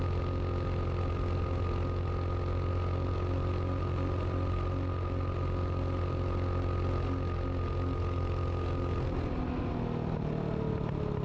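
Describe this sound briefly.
Mini bike's small single-cylinder engine, fitted with a 22 mm carburetor that is still jetted slightly lean, running steadily as the bike is ridden.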